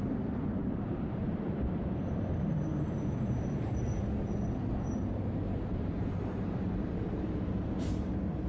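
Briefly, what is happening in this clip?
City street traffic.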